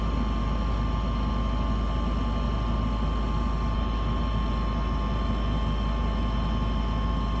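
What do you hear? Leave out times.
Steady engine and airflow drone of an aircraft in flight, heard from inside the cabin: a deep rumble with a thin, constant high whine over it.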